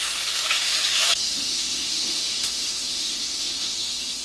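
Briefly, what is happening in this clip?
Cooking sizzle and bubbling on a gas stove as gnocchetti are lifted from a pot of boiling water with a slotted spoon into a pan of browned butter and sage.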